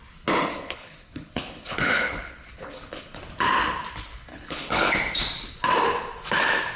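Pickleball paddles hitting the ball back and forth in a rally: about seven sharp pops, roughly one a second, some with a short ring.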